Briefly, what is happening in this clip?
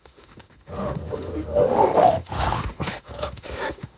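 Adult male Cane Corso growling and snarling in four or five loud, rough bursts.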